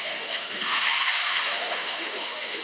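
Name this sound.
waterfall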